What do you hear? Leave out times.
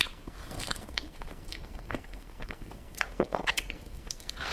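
A person biting into and chewing crusty baked pastries close to a clip-on microphone: irregular sharp crunches with chewing in between.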